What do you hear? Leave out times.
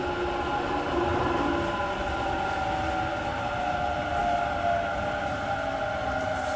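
Hanshin 1000 series electric train heard from inside the car.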